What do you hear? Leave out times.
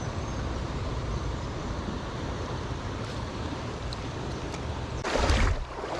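River water rushing steadily.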